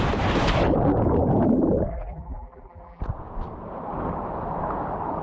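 An inner tube splashing down out of a water slide into the splash pool. Rushing water gives way about half a second in to a loud, muffled churning of water, which dies down after another second into quieter gurgling.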